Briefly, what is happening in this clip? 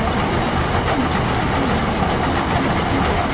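Standard TSC-513 combine harvester running steadily while unloading grain through its auger spout, a dense, even machine noise with no breaks.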